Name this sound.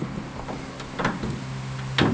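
hammering metal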